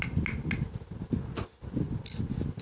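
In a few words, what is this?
clicks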